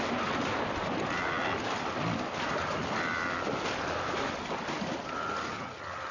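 Water splashing and churning as hippos push through shallow river water, with a few short animal calls over it.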